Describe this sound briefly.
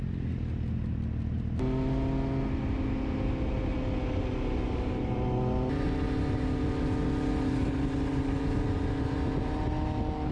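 Kawasaki Z750 inline-four engine running under way, its pitch climbing while it accelerates and holding level while it cruises. The engine note jumps abruptly in pitch and loudness several times.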